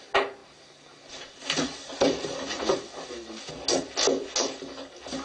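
Indistinct voices from a video playing through computer speakers, with several sharp clicks scattered among them.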